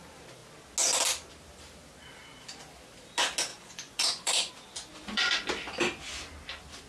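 Clicks and clatter of a motorcycle helmet's chin strap and buckle being fastened by hand: a brief rustle about half a second in, then a run of short sharp clicks and knocks from about three seconds in.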